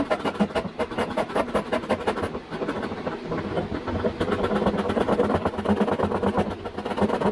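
Japanese-style pull saw cutting across the angled end of an oak stretcher by hand, in quick, even rasping strokes.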